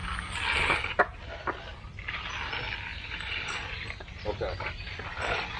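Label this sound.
concrete hand tools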